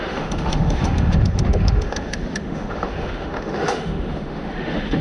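Wind rumbling on the microphone over water slapping against a small boat's hull, with faint scattered ticks and a short crackle about four seconds in.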